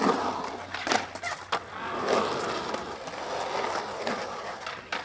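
Skateboard wheels rolling on the concrete floor of a drained swimming pool, with a few sharp clacks of the board.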